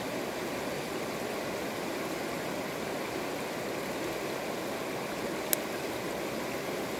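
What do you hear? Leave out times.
Shallow, stony river flowing steadily: a constant rush of water.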